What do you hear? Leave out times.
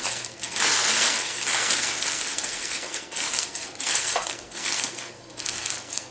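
Aluminium foil crinkling and crackling as hands crumple it and press it tight around a wrapped roast. The rustle comes in irregular surges that swell and fade with each squeeze of the hands.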